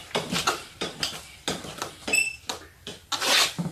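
Light, irregular clicks and knocks of metal parts being handled at a mobility scooter's steering column while handlebars are fitted, with a brief squeak about two seconds in and a louder scrape or rustle near the end.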